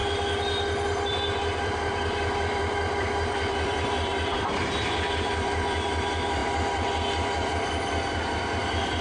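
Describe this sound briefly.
Diesel locomotive creeping forward at low speed, its engine running with a steady low pulsing rumble that grows slowly louder as it comes closer.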